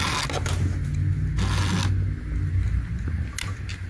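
Wire handling at a car amplifier's terminal block: faint rustling and small clicks as the remote wire is fed in, over a low steady hum, with one sharp click about three and a half seconds in.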